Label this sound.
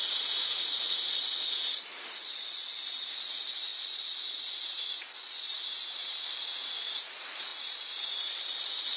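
animal call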